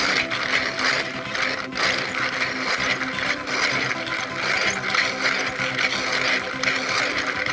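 3D-printed plastic radial engine model turned by hand, its eight pistons sliding in their cylinders and the connecting rods working on the hub, making a continuous dry clicking rattle.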